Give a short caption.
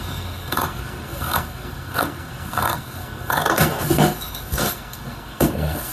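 Large tailor's shears cutting through cloth.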